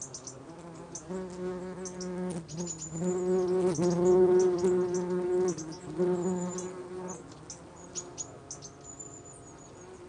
Gresham House, Calstock Rd, Gunnislake, UK - Wasps and Birds in an Apple Tree
In the garden of a 19th century mine captain's home in the Tamar Valley, there is an apple tree. I placed a ZOOM Q2HD microphone face-up underneath the tree.